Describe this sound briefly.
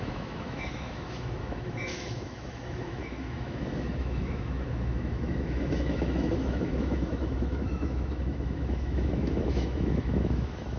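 Metra commuter train of stainless-steel bilevel cars rolling past, with a few clicks from the wheels over the rail joints.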